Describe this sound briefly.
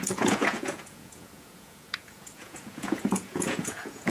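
A Jack Russell terrier scrambling and pouncing on carpet after a laser dot, in two spells of scuffling bursts with thumps.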